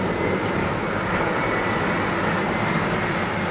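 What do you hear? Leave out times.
Jet engines of an easyJet Airbus airliner on final approach with its landing gear down: a steady rushing engine noise with a thin high whine, growing gradually louder as the plane nears.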